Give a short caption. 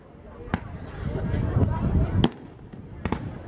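Fireworks display, heard from a distance.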